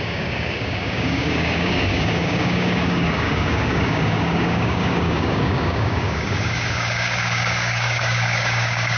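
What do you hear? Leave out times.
Road traffic.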